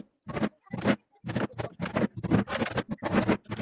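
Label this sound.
hand tool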